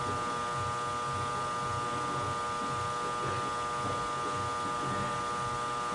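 Steady electrical hum and buzz, with many fixed tones layered together, that starts abruptly right at the start and holds unchanged.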